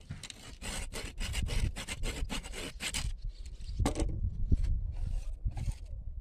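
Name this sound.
pruning saw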